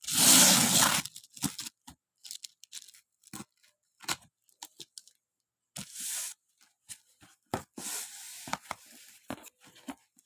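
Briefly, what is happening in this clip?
Clear packing tape being ripped off a cardboard box.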